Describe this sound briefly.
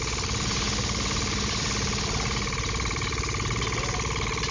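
Small electric motor of a DIY miniature rice mill running steadily: an even, buzzing hum with a fast fine flutter.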